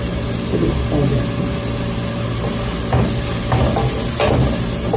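Shrimp frying with onion in margarine in a pot, sizzling steadily. From about two and a half seconds in, a wooden spatula stirs them, knocking and scraping against the pot several times.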